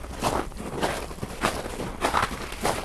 Differdange, Luxembourg - Walking in the snow
Walking in a iced snow, through a beautiful forest.
15 February 2015